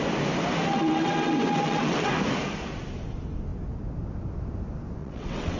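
Rushing whitewater of a river-rapids ride churning around the raft, with voices calling out over it in the first half. The hiss of the water goes muffled for about two seconds past the middle, then comes back full as the raft runs into open rapids.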